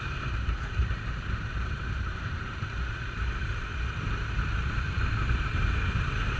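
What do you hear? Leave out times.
Wind buffeting the microphone of a camera on a motorcycle at road speed, over the steady running of the bike's engine.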